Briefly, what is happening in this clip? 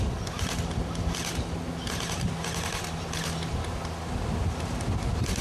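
Airsoft guns firing, in rapid bursts of sharp pops and clicks mixed with single shots.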